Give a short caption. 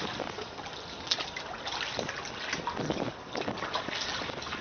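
Water trickling and splashing around a moving kayak, with irregular small splashes and drips from paddle strokes and water lapping.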